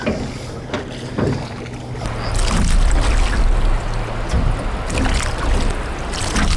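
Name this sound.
oars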